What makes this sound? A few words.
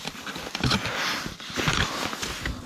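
handling noise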